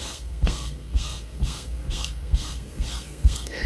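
Damp scrap of velvet brushed back and forth over a velvet curtain's pile: faint soft rubbing strokes, about two a second, to lift the crushed pile and let it lie back down.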